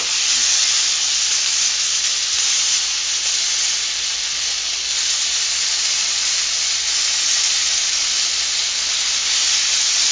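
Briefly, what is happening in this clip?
Pre-cooked smoked pork belly slices sizzling steadily in a frying pan while they are stirred with chopsticks.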